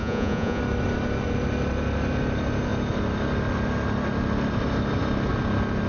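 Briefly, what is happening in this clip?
ATV engine running steadily at road speed.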